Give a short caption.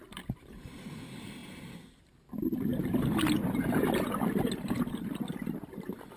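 Scuba diver's own regulator breathing.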